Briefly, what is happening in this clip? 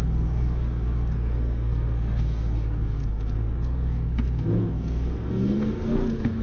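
2021 Ram 1500 TRX's supercharged 6.2-litre Hemi V8 under load while driving.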